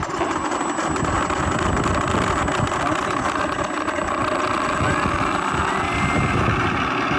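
An ESS-Air V2.0 sound unit plays a simulated piston aircraft engine at a steady idle. The sound comes through a vibration exciter meant to be stuck down on the foam of an RC P-47, and it is not yet stuck down firmly enough to give the full sound.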